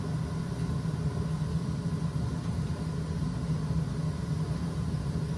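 Steady low rumble of a Peerless Series 63 gas-fired steam boiler's burner firing while the system builds steam pressure, near 3 psi.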